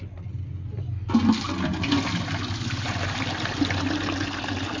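Water poured from a tilted bowl of sliced vegetables into an empty galvanized metal bucket. It starts suddenly about a second in and then runs steadily as an even splashing stream.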